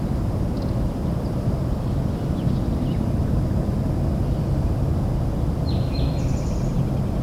Rio Grande, Albuquerque, NM, USA - Always Live Your Dreams
El bosque en Rio Grande accessed via Rio Grande Nature Center. Recording title taken from black marker graffiti on bench: "Always Live Your Dreams." Recorded on Tascam DR-100MKII, edited for levels on Audacity.